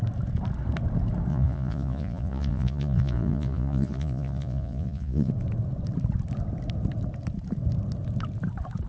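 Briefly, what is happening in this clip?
Underwater ambience picked up by a camera below the surface: a steady low rumble of water noise with scattered faint clicks.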